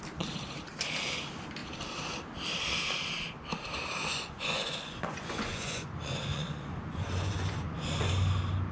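Close, heavy breathing through the nose of a person bent over a task, in short hissy puffs about one or two a second, with a low hum in the last few seconds.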